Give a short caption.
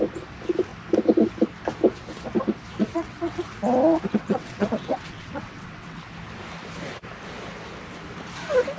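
A flock of feeding chickens clucking in short, irregular bursts.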